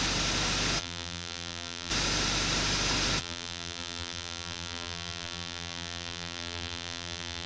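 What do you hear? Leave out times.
Steady engine-like rumble of traffic.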